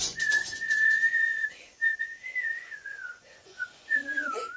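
Polish dudy bagpipe sounding one high, thin note, held with short breaks, then wavering and sliding down in pitch near the end.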